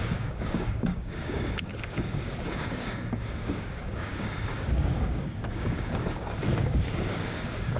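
Wind buffeting the microphone over water sloshing around a small boat on open sea, with a heavy, uneven low rumble.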